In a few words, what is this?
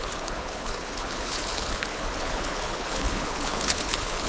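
rustling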